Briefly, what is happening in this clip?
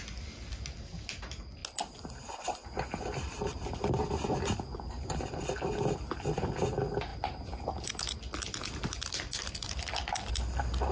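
Pomeranian eating dry kibble from a clear acrylic bowl: irregular sharp clicks of kibble and teeth knocking against the bowl, with crunching.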